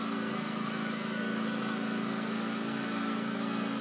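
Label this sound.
lawn tractor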